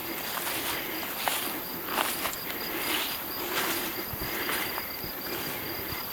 Via Maestra, Rorà TO, Italia - Rorà Soundwalk-220625
Duration: 39'45"
As the binaural recording is suggested headphones listening.
Both paths are associated with synchronized GPS track recorded in the (kmz, kml, gpx) files downloadable here:
Piemonte, Italia